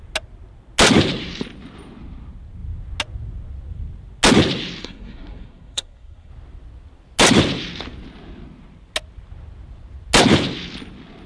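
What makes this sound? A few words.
rifle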